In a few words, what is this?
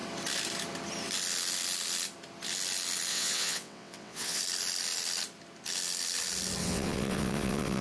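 impact wrench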